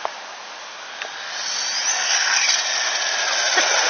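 Traxxas 1/16 E-Revo VXL RC truck on a 3S battery, its brushless motor and drivetrain whining at speed with tyre hiss on asphalt as it drives closer, growing steadily louder from about one and a half seconds in. The motor's pitch glides up and down with the throttle.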